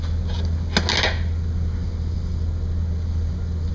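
Steady low room hum, with a short crackling rasp about a second in as the athletic tape and taping supplies are handled.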